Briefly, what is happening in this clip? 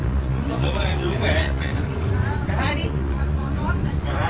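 Safari tour bus running as it drives along, a steady low rumble with a faint steady hum over it. Quiet voices of passengers come and go above it.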